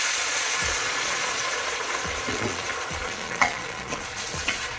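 Hot stainless-steel pot hissing and sizzling as a little water hits the sautéed chicken feet and spices, the sizzle fading over a few seconds. A wooden spoon stirs the pot, with a few soft knocks.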